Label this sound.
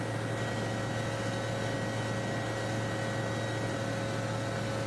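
aircraft engine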